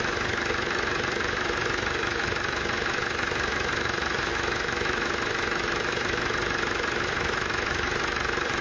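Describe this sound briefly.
Mitsubishi MQ Triton's 2.4-litre 4N15 turbo-diesel engine idling steadily with the usual diesel clatter.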